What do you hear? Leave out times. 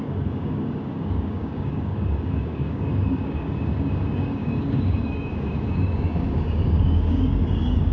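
WDP4D diesel-electric locomotive passing with its train.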